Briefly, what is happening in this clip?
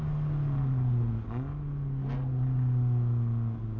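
Porsche 944's four-cylinder engine pulling under hard acceleration, its pitch climbing slowly.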